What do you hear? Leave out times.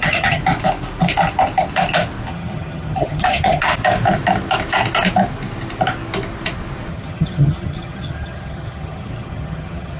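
A bristle brush wet with liquid scrubbing the inside of a mini inverter welding machine, over its circuit board and parts, in several bursts of quick scratchy strokes.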